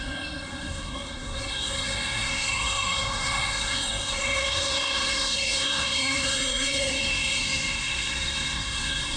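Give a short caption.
Brushless electric motor (2212, 2200kV) and pusher propeller of an RC model jet flying, a steady whine with many overtones.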